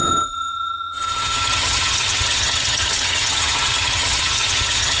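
A single bright bell-like ding right at the start, ringing and fading over about a second and a half. From about half a second in, a steady sizzle of food frying in hot oil.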